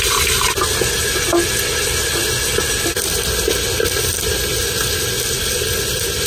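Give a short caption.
Fork and utensil clinks against a plate while eating, scattered light clicks over a steady hiss.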